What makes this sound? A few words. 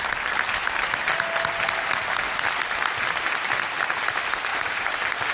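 crowd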